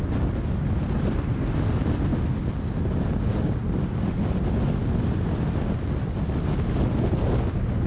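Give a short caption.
Wind buffeting a GoPro's microphone over the steady rumble of a car driving along a city road.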